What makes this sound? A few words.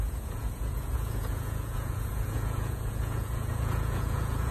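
engine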